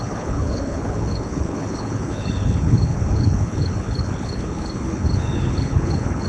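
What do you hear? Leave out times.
Crickets and other insects trilling steadily in a high, pulsing chirr.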